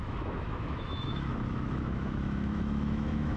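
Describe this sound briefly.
Motorcycle engine running under way through city traffic, with steady road and wind noise.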